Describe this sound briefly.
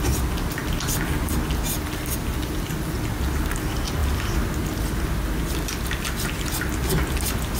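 Cats licking and lapping a snack from ceramic bowls: faint, quick wet clicks of tongues, very quiet throughout.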